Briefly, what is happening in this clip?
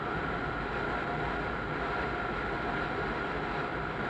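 Motorcycle riding at steady road speed: engine drone mixed with wind noise on the bike-mounted camera.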